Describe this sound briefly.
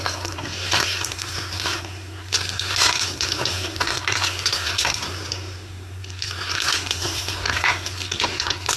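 Thin plastic food bag crinkling and rustling in irregular bursts as it is handled and filled with raw meat mixture, over a faint steady low hum.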